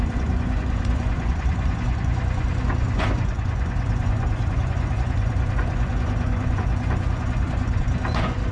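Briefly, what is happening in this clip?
Wood-Mizer LT50 portable bandsaw mill's engine running steadily, with a few sharp knocks and clanks from the mill scattered through.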